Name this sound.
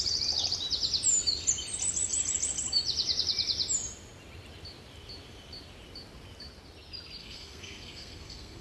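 songbird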